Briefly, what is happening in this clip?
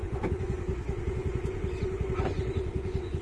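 Scooter's small engine running steadily with an even, rapid beat.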